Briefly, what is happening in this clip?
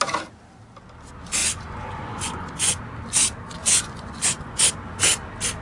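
Aerosol can of car wheel silver paint sprayed in short squirts.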